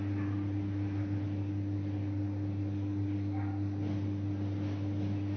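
A steady low electrical-sounding hum, with faint soft handling sounds of hands squeezing and kneading sticky coconut dough in a nonstick pan.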